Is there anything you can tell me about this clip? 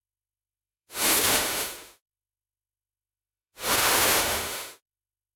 walking slipper fabric rhythm
hiking with slippery fabric coat
clothing, fabric, polyester, rhythmic, slippery